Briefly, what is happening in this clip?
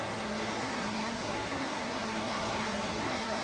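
Heavy diesel engines of a Liebherr R962 hydraulic excavator and Mercedes dump trucks running under load.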